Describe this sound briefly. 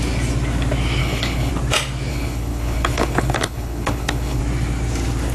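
A dozen or so sharp clicks and knocks over a steady low hum.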